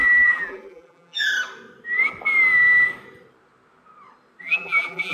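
Alexandrine parakeet giving three drawn-out, whistle-like calls of about a second each, with a shorter call between the first two.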